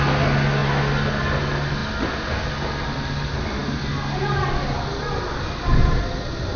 保安宮, 壯圍鄉過嶺村 - walking in the temple
In the temple, Traffic Sound, Birdsong sound, Small village
Sony PCM D50+ Soundman OKM II